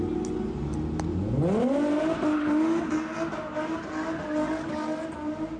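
Car engine revved up sharply about one and a half seconds in, held at high revs with exhaust noise for around four seconds, then dropping away near the end.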